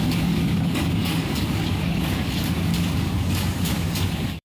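Spinning fairground airplane carousel ride running: a loud steady mechanical rumble with light rattling clicks about two or three times a second. It cuts off suddenly near the end.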